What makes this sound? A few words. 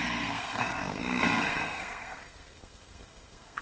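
man groaning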